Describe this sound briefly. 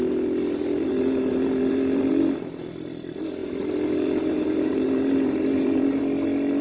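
Viper 150cc dirt bike's single-cylinder engine running under load at steady throttle.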